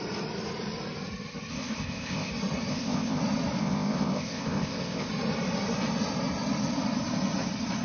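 Handheld gas searing torch burning, a steady, rough rushing flame held over the steak. It grows louder about one and a half seconds in.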